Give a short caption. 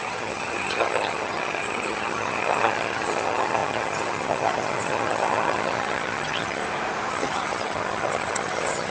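Outdoor ambience: a steady hiss of background noise with faint, high-pitched bird calls and chips scattered through it, and a few short, sharp clicks.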